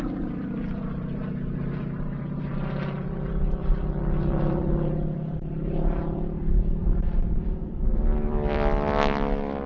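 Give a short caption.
North American Harvard IV's Pratt & Whitney R-1340 Wasp nine-cylinder radial engine and propeller in flight during an aerobatic display. The engine note is loud and continuous, sweeping up and down in pitch as the plane passes and manoeuvres.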